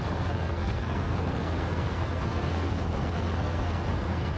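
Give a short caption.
Single-seat FlightStar ultralight's engine and propeller running steadily in flight: a constant low drone under a steady hiss, with no change in power.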